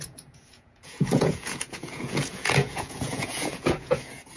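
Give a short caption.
A mailed package being opened by hand: irregular scraping and rustling of cardboard and packing material, with a few sharp clicks and snaps.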